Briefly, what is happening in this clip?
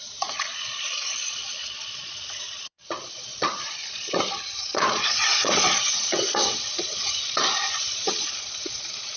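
Chicken pieces frying with ginger and onion in a pot: a steady sizzle.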